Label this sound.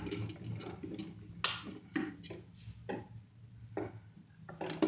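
screwdriver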